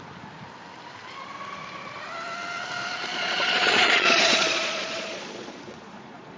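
Electric RC racing catamaran with an LMT 1535/8 brushless motor on a 4S LiPo and a 34 mm brass propeller making a fast pass: its high motor whine grows louder, peaks about four seconds in with a hissing rush, then fades as it moves away.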